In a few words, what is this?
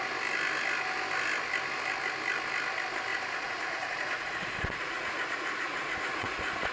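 blender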